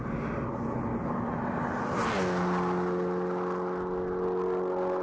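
Car engine running at speed; about two seconds in its note swells briefly, dips a little in pitch and then holds steady.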